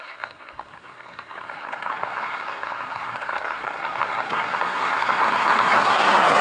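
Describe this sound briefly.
A 2019 Kia K900 sedan driving past on a wet asphalt road.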